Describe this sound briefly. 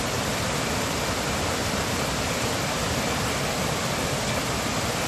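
Shallow rocky stream flowing over stones and small cascades: a steady, even rush of water that does not change.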